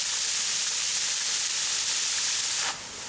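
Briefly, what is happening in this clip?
Floor fountain's many vertical water jets spraying and splashing onto stone pavers, a steady hiss of falling water.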